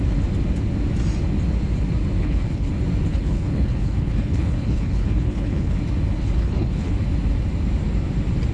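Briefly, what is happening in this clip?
Airbus A320neo cabin noise on the approach: engines and airflow make a steady low rumble with a faint hum.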